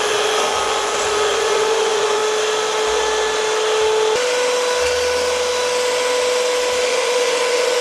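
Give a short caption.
Electric hand mixer beating eggs in a glass bowl, its motor whining steadily.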